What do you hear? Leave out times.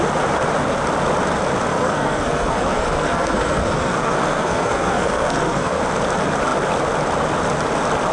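Mountain stream rushing steadily over boulders and through small rapids.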